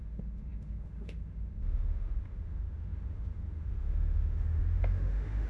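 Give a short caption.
Cats chewing food from bowls, small wet clicks and crunches, over a constant low rumble.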